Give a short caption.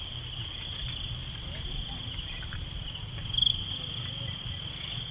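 Steady insect chorus: two continuous high trilling tones, the higher one faintly pulsing, over a low rumble.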